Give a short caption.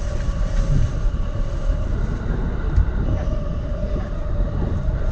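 E231 series electric train running, heard from inside a cab at the coupling between two units.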